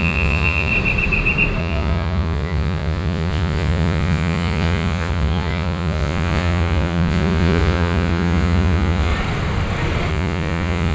Zhonghua St., Luzhou Dist., New Taipei City - Intersection
Traffic Noise, Traditional temple festivals team, Roadside vendors selling chicken dishes, Binaural recordings, Sony PCM D50 + Soundman OKM II
New Taipei City, Taiwan, 22 October 2013